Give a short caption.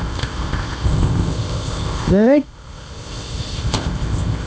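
Motorcycle engine running at low road speed with an even low pulse.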